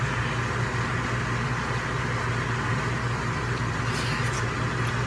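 A steady low hum under an even hiss, with a few faint, short mouth or eating sounds about four seconds in.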